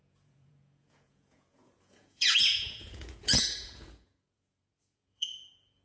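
Small pet parrot giving two loud, harsh squawks about a second apart, then one short high chirp near the end.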